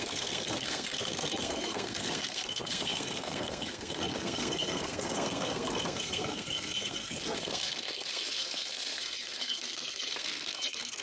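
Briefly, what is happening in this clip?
Homemade pulk sled's runners scraping and chattering over rough lake ice, a steady gritty rasp full of clicks and rattles.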